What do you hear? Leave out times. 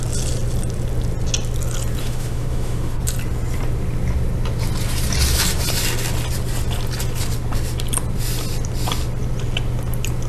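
Close-up chewing and crunching of a fried kimchi-cheese rice ball.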